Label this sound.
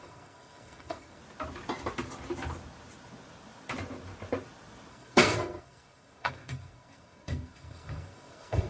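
kitchen tap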